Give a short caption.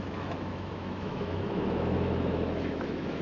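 Engine hum and road noise inside a moving vehicle, steady throughout.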